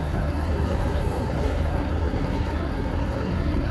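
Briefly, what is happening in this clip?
Emergency vehicles idling on a city street.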